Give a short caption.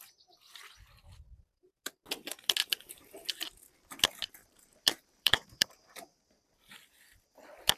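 Young sheep eating a wet concentrate feed mix of maize, bran and cotton.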